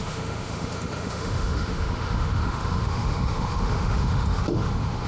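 Boat's outboard motor running steadily, a low rumble that grows slightly stronger about one and a half seconds in. A brief sharp sound comes about four and a half seconds in.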